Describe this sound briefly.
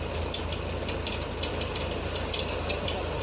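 Tractor engine running a belt-driven pump on a new tubewell.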